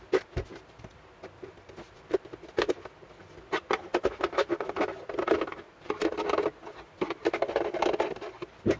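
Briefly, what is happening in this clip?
Plastic clicks, taps and scraping as a Bluetooth speaker's plastic side pieces are pulled off and its back shell is pried open.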